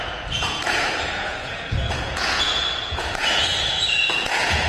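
Squash rally: the ball cracks off racket strings and the court walls several times in quick succession, with shoe soles squeaking on the wooden floor between hits.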